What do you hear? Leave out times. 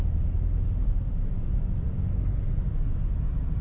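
Steady low rumble of a moving road vehicle: an engine hum with road noise, even throughout.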